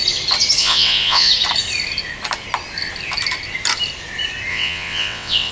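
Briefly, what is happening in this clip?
Several songbirds singing and chirping continuously, with scattered sharp clicks and knocks.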